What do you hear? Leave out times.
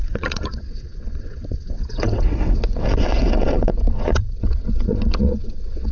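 Water noise picked up by an underwater action camera: a steady low rumble of moving water with muffled sloshing and scattered sharp clicks.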